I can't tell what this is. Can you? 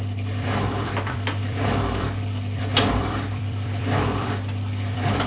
Sound effects > Objects / House appliances
The washing machine. Several different spin cycles.
The sound of multiple washing and drying cycles. Recorded from a close distance. The ZOOM F5Studio recorder was used.